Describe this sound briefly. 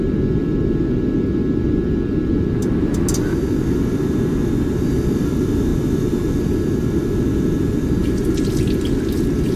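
Steady low rumbling drone.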